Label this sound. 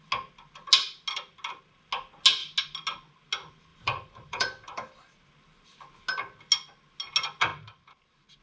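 wrench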